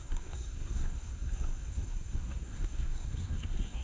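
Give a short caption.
Footsteps on a gravel path at a steady walking pace, heard close to the microphone. Birds call in the background.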